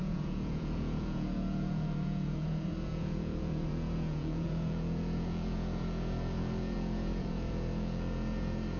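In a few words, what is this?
UTV engine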